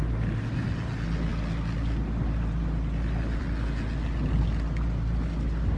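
Boat engine running steadily with a low hum, under a steady rush of wind on the microphone.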